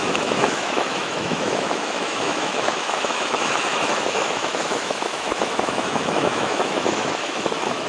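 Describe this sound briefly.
Wind rushing over the microphone and tyre noise from a dual-motor electric scooter riding along a paved road.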